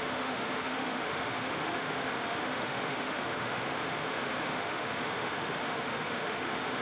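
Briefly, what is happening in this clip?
A 2010 Toyota Camry's 2GR-FE 3.5-litre V6, with 161,500 miles on it, idling steadily as it warms up after a cold start, under an even hiss.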